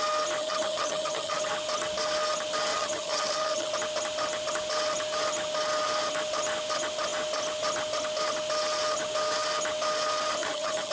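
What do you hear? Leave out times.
Root 3 Lite 3D-printed CNC isolation-milling the traces of a copper-clad PCB. The spindle runs with a steady high whine, broken by rapid, irregular clicks as the stepper motors drive the bit through short engraving moves.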